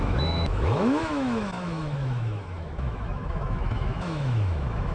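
Kawasaki Z900's inline-four engine revved twice through its stock exhaust. A quick rise in pitch about a second in falls away slowly, and a second rev falls off about four seconds in.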